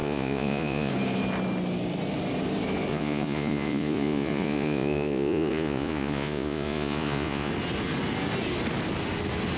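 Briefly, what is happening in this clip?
Kawasaki Z900 motorcycles fitted with full exhaust systems, riding hard on the road. Their engine note climbs and drops repeatedly as they accelerate through the gears, over a steady rush of wind.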